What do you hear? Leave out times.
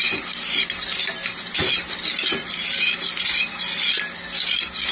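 A spoon stirring a liquid calamansi and soy sauce marinade in a bowl.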